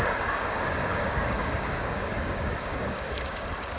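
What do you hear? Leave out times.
Car driving on city streets, heard from inside the cabin: a steady engine and tyre rumble, with a few scattered light clicks.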